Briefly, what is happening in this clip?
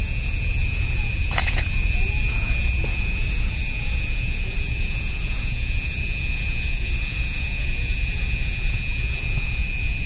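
Steady high-pitched chorus of crickets over a low rumble of handling noise.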